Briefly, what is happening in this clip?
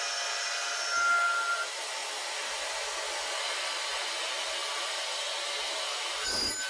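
Solid end mill trochoidal-milling a titanium blisk on a CNC machining centre, cooled through the tool with liquid nitrogen and minimum quantity lubrication.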